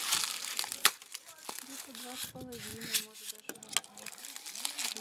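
Crinkly wrapping rustling and crackling in quick irregular bursts of sharp little clicks as it is handled at the mouth of a glass jar.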